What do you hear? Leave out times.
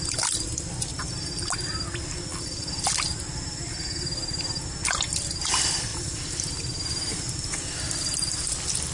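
Bare hands groping through shallow muddy water and wet leaf litter.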